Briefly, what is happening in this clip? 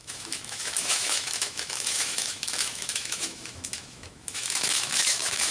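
Small plastic zip bags of resin diamond-painting drills being handled: crinkling and rustling plastic.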